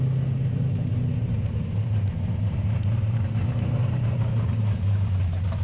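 Engine of a custom street truck idling steadily, its low note dipping slightly lower about two seconds in.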